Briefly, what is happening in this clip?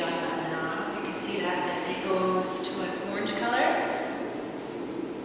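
A woman speaking in a steady explanatory narration.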